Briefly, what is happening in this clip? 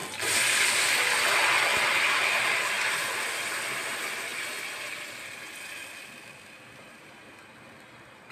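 Jaggery syrup poured into hot oil in a steel pot.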